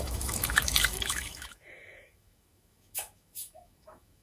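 Jet of water from a garden-hose spray nozzle splattering against an Alaskan malamute's mouth as the dog bites and laps at the stream, a busy patter of drips and splashes. It cuts off abruptly about one and a half seconds in, leaving near quiet with a few faint ticks.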